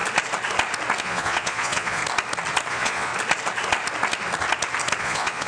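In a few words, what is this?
applause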